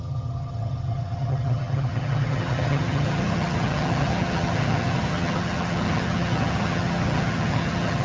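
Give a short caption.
Vintage Eskimo Model 12106 box fan running on high.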